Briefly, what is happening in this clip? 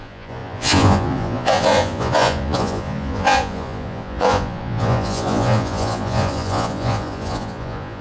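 Hard plastic clicking and clacking as Beyblade tops are fitted to their launchers and ripcords threaded in, in two bursts of rapid clicks with a louder knock between them.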